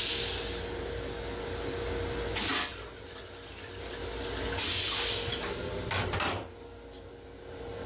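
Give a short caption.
Train toilet's flush cycle: water spraying into the stainless-steel bowl in a series of short, loud bursts over a steady hum.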